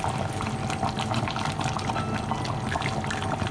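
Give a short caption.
Thick palm-oil soup bubbling in a pot on the stove, a steady run of small pops.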